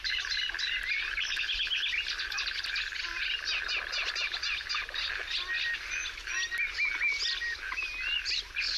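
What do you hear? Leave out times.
Wetland chorus of many birds chirping and trilling together over a steady high-pitched drone.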